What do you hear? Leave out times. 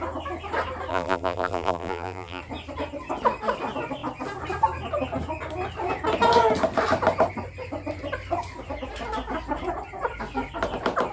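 A flock of chickens clucking busily while feeding at a wooden trough, with many quick pecking taps.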